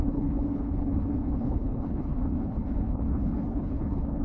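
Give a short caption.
Steady drone of a car cruising on an open two-lane highway, heard from inside the cabin: tyre and engine noise with a constant low hum.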